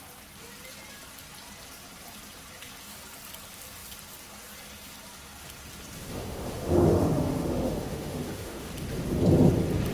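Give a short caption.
Steady rain falling.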